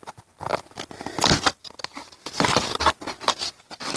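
Small paperboard box being opened by hand: scattered light clicks and rustles of the cardboard flaps, with one sharper click about one and a half seconds in.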